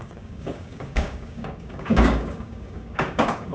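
A few light clicks and knocks, then one heavier thud about two seconds in, as kitchenware is handled at a wooden counter.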